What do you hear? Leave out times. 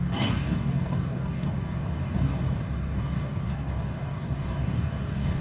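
Steady low engine-like hum.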